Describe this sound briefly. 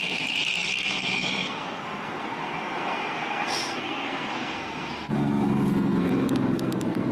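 Heavy diesel semi-trucks passing.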